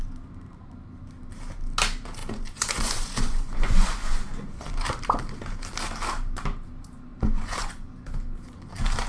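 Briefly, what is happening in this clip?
Wrapping and cardboard of a 2020-21 Upper Deck hockey card box being torn and crinkled open, with irregular rips and rustles as the box is unwrapped and its packs pulled out.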